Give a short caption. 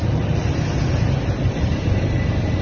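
ATV quad bike engine running under way over a dirt track, heard from aboard as a steady, dense rush of engine and riding noise.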